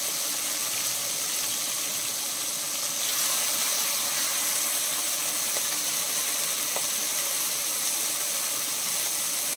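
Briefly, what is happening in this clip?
Oysters coated in a chilli, turmeric and cornflour masala shallow-frying in hot oil in a steel pot: a steady sizzle, with a few faint clicks of a steel spoon against the pot.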